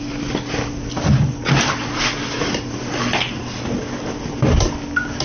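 Laundry being stuffed into the drum of a front-loading washing machine: soft rustling of fabric with a few light knocks against the door and drum, over a faint steady hum.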